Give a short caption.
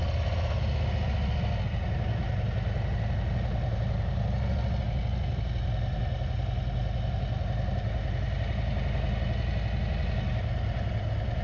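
Harley-Davidson V-twin motorcycle engine running steadily, a deep low-pitched drone.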